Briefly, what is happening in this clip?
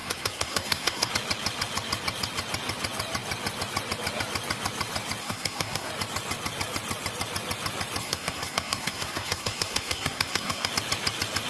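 Small open-mounted boat engine running steadily under way, with a fast, even beat.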